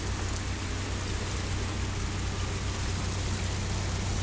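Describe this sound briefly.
Water rushing steadily into a canal lock chamber as the lock fills.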